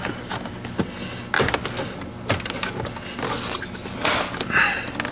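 Plastic clicks and taps as the shift boot's frame is pressed and worked into the BMW E36's centre console around the gear lever. There are a few sharp clicks, the loudest two in the second half.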